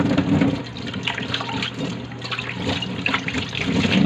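Cornstarch-thickened escabeche sauce simmering in a wok over a gas burner: scattered bubbling pops over a steady low hum.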